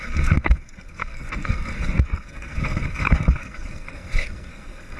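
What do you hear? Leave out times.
Mountain bike ridden over a rough dirt trail: a steady rattle broken by many sharp knocks as the bike jolts over bumps.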